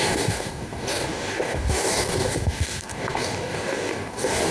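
Footsteps with scattered light knocks and rustling as a person walks along shelving.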